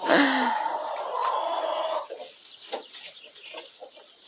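Chickens clucking, loudest in a burst over the first two seconds and then fainter, with a few short sharp knocks.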